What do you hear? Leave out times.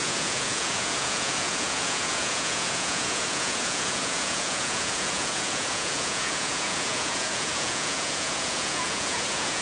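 Waterfall pouring steadily into a rock pool: a constant, loud, even rush of water.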